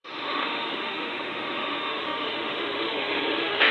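Small powered loudspeaker playing the live audio feed from the animal-house monitoring stations, heard as a steady rushing hiss. It starts abruptly just after a moment of silence, grows slightly louder, and has a brief sharper sound near the end.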